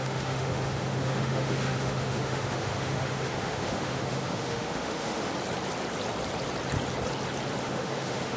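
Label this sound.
river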